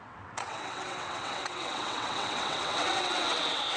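Cordless drill motor running under load, driving a 5/8-inch hex-head lag screw into a wooden board through a Gator Grip universal socket. The steady whine starts about half a second in, grows slightly louder as the screw goes down, and cuts off at the end.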